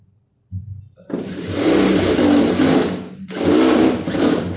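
Cordless drill with a step drill bit cutting through the vehicle's sheet-metal front fender to make a snorkel mounting hole. It starts about a second in, runs for about two seconds, then goes in three short bursts as the hole is finished.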